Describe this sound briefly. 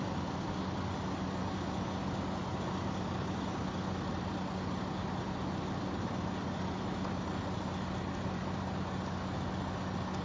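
An engine idling steadily, with a low, even hum that does not change in pitch.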